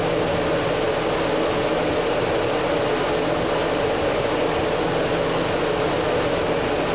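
Steady drone of a ventilation fan, a constant rushing air noise with a low hum, unbroken throughout.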